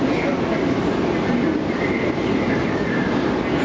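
A loud, steady rolling rumble with a fast rattle running through it, like wheels turning over a ridged or jointed surface.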